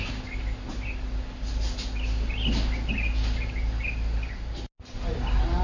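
Small birds chirping in short repeated calls in the background over a steady low rumble. Just after a brief dropout about five seconds in, there is a loud thump.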